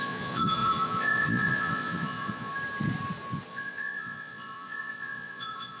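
Soft chimes ringing: a few clear pitches sounding at different moments, each held and overlapping the others. Several dull low thumps come through, the loudest about half a second in.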